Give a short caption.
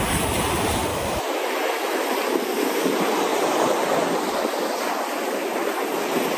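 Sea surf breaking and washing up a sandy beach in a steady rush.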